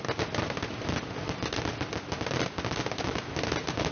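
Aerial fireworks shells bursting in a rapid, unbroken barrage, many bangs and crackles a second.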